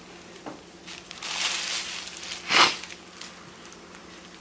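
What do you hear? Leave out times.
Nylon paracord rustling and rubbing as hands pull it through a Turk's head knot on a wooden paddle handle: several soft swishes.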